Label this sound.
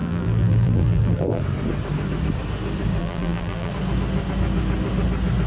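pickup engine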